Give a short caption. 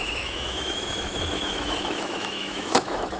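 Redcat Volcano EPX RC truck's brushed electric motor whining, its pitch wavering as the throttle changes.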